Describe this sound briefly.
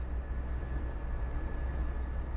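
Cab interior noise of a Freightliner Classic semi truck cruising at highway speed: a steady, loud, deep engine and road rumble.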